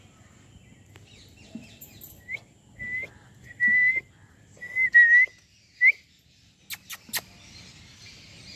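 Young Rottweiler puppy whimpering: about six short, high, clear whines in quick succession, some ending in a little upturn, followed by a few sharp clicks.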